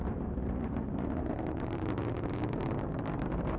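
Atlas V rocket's RD-180 first-stage engine in powered ascent: a loud, steady low rumble with crackling that grows stronger from about halfway through.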